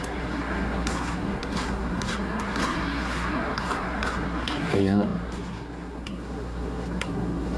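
A metal spoon clicking and scraping against a dish while someone eats yogurt, light scattered clinks over a steady background hum. About four and a half seconds in, a brief vocal sound from the eater is the loudest moment.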